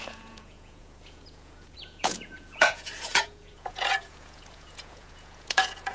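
Metal cooking utensils clinking against a metal cooking pot over a campfire: a scattered series of sharp clinks, some with a short ring, bunched in the middle and again near the end.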